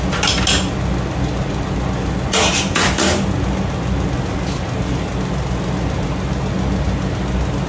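A metal spatula is handled on a stainless-steel stovetop: two light clicks, then three sharp metallic knocks close together about two and a half seconds in, over a steady low hum.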